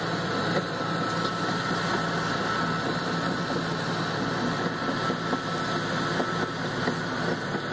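Engine of a Caterpillar crawler bulldozer running steadily as it works, a continuous even drone heard at a distance.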